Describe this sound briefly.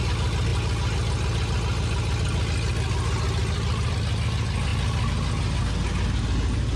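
LS V8 engine in an 80 series Land Cruiser being started.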